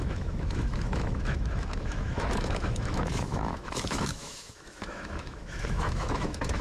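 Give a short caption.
Nukeproof Mega 290 enduro mountain bike descending a dirt forest trail: a heavy rumble of wind and tyre noise on the action camera's microphone.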